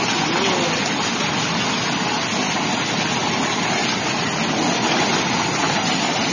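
Steady gushing rush of swimming-pool water, from water spouts pouring into the pool and children splashing in it.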